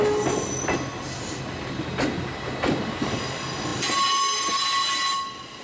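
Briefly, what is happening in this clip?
Steel wheels of slowly passing, unpowered JR East 203 series commuter cars squealing on a curve, several high squeal tones starting and stopping as each bogie goes by. Clanks and knocks come from the wheels and running gear.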